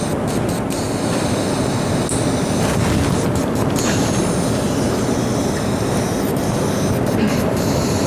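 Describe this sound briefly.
Low, steady background noise of an endoscopy room.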